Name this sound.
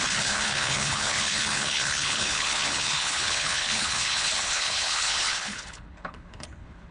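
power drill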